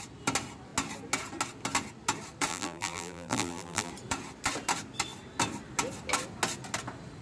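Metal spatula and scoop clacking against a steel tray as shaved shawarma chicken is chopped and tossed: quick, irregular metallic strikes, several a second, that stop about six and a half seconds in.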